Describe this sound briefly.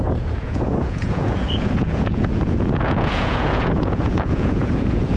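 Wind buffeting the microphone at downhill riding speed, with the downhill mountain bike's tyres on loose dirt and rock and the bike clattering over bumps.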